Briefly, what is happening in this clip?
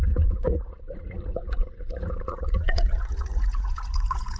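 Water running and gurgling as an outboard motor is flushed with fresh water, over a steady low rumble with scattered sharp knocks.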